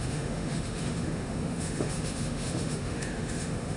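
Pencil sketching on paper: faint scratchy strokes in a few short runs, with pauses between them.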